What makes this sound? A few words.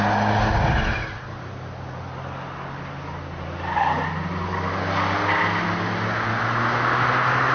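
race car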